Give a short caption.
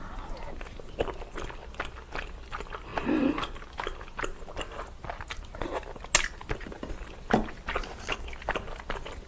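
Close-miked chewing of tteokbokki rice cakes and flat glass noodles: a run of wet mouth clicks and smacks.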